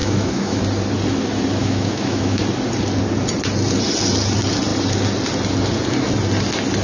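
Oil sizzling steadily as a gram-flour-battered stuffed bread pakora shallow-fries on its edge in a flat non-stick pan. A few light clicks of the metal tongs come about three seconds in, and the sizzle turns brighter and hissier around the middle.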